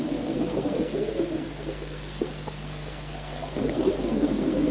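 A scuba diver's exhaled bubbles burbling underwater as a low rumble. It eases off about one and a half seconds in and returns strongly near four seconds, over a steady low hum.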